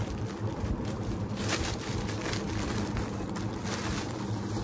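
Clear plastic packaging crinkling now and then as a wrapped nightie is handled, over a steady rushing hum.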